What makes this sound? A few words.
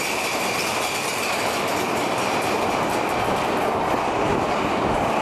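subway train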